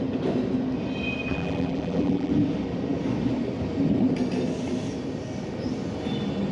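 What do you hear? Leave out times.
SBB passenger coaches rolling past on the track, a steady rumble of wheels on rail with a few brief high squeals from the wheels.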